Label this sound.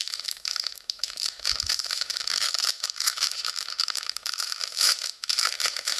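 card pack wrapper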